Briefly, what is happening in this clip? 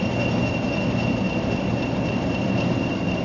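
English Electric Class 40 diesel locomotive running, its engine rumbling under a steady, piercing turbocharger whistle held at one pitch, the 'whistler' sound the class is known for.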